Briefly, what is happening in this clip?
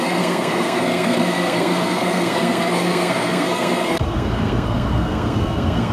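Steady hiss and hum of room tone, with no distinct knocks or thuds.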